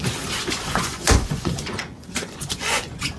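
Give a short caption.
Scattered clicks and knocks of a shark and its wire leader being handled on a boat deck.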